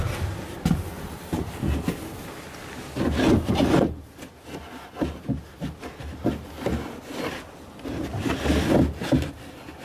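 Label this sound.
wool insulation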